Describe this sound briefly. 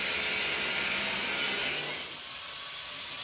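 Angle grinder grinding the steel frame at the edge of a door, a steady hiss of grinding.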